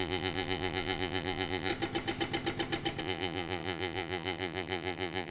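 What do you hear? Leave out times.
ProSew 1933B industrial walking foot sewing machine stitching a seam at a steady, even pace, a fast regular beat of needle strokes.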